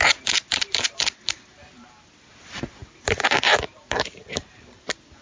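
Close handling noise: a quick run of sharp clicks and knocks, a rougher scraping rustle about three seconds in, then a few more single clicks.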